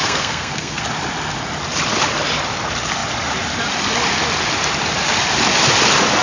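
Small waves lapping and washing up onto a sandy shore in a few gentle surges, with wind rumbling on the microphone.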